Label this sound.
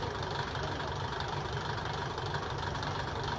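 diesel engine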